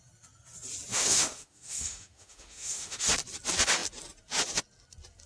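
A string of short rubbing, scuffing noises as a hand twists a spin-on oil filter the last few turns off its mount.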